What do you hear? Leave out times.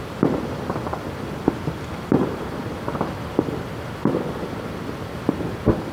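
Distant aerial firework shells bursting.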